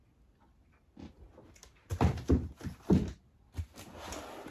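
LP record jackets being handled: a few sharp taps and knocks of cardboard sleeves as one album is put down and the next is taken from a stack, then a soft sliding rustle near the end.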